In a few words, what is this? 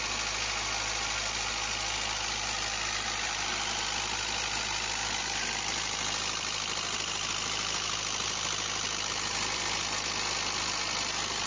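car engine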